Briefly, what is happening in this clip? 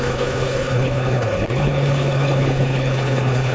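Kawasaki Z900RS's 948 cc inline-four engine on a full-system exhaust, heard from the rider's seat while riding.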